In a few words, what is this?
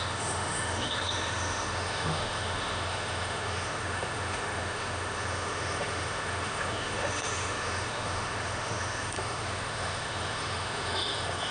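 birds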